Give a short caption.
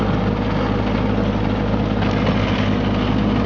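John Deere X495 garden tractor's three-cylinder diesel engine running steadily under load as the tractor pushes snow with its front blade.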